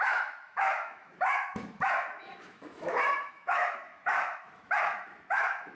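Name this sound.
dog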